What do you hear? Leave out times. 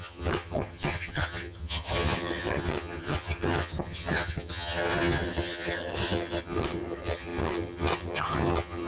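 Shaved ice coated in passion fruit pulp being bitten and chewed, a fast, dense run of crisp, close-miked crunches.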